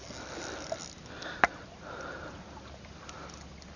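A person breathing close to the microphone in soft, uneven puffs while fighting a fish on rod and reel, with one sharp click about one and a half seconds in.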